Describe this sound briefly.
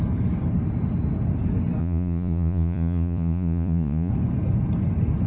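Steady airliner cabin noise on final approach: the rumble of the jet engines and airflow heard from inside the cabin, with a faint thin high tone above it.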